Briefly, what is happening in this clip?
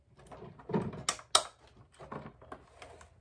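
Plastic clips snapping and 3D-printed armor pieces knocking together as the front and back halves of a chest piece are pressed and clipped into place.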